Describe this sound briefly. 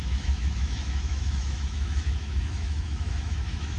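Cars of a Norfolk Southern work train rolling past, a steady low rumble.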